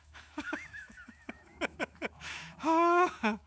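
Two dogs playing: a run of short yips, then one loud, honk-like bark about two and a half seconds in, followed by a shorter one.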